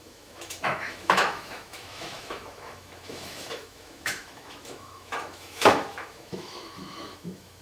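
Scattered clicks, knocks and light rattles of equipment and cables being handled inside a metal equipment rack. The loudest is a sharp knock about six seconds in.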